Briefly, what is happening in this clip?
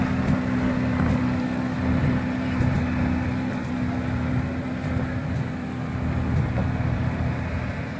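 Lada Niva engine running steadily at low revs as the four-wheel drive crawls down a muddy rut.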